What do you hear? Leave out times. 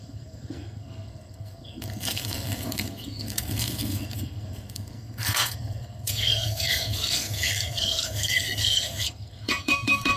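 Stainless-steel plates, bowls and utensils clinking and scraping as they are handled.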